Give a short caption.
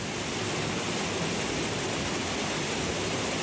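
Mountain valley stream rushing over rocks and small cascades, a steady rush of water.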